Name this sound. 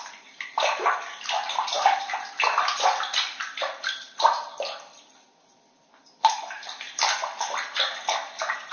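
water splashing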